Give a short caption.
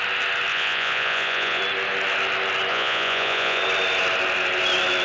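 Outdoor ambience.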